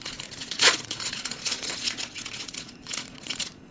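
Foil baseball card pack wrapper being torn open and crinkled: a dense crackling with one sharp rip about a second in, dying down near the end.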